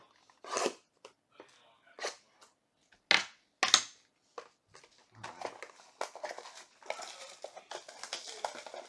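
Cardboard trading-card blaster boxes being handled, with four short sharp sounds in the first half. From about halfway, clear plastic shrink-wrap crinkles steadily as it is torn off a box.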